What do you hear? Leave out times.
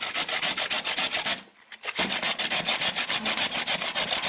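Red carrots grated on a stainless-steel box grater.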